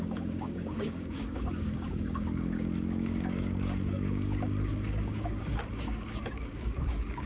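Small waves lapping and trickling against shoreline rocks, with the soft whir and faint clicks of a baitcasting reel being wound steadily through a lure retrieve.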